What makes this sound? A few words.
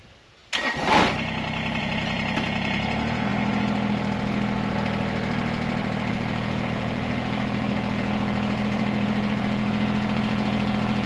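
tractor engine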